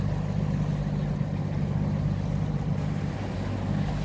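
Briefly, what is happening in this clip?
A small fishing boat's engine running steadily under way, a low even drone that holds constant, with rushing water and wind noise over it.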